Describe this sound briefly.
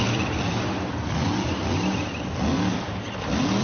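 Engine-like motor sound.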